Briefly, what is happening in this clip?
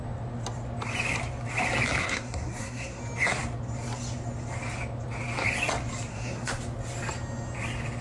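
Miniature RC rock crawler (1/24-scale RC4WD Trail Finder 2) climbing over rocks and gravel: a steady low hum under repeated rasping, scraping bursts as its drivetrain works and its tyres grind against rock.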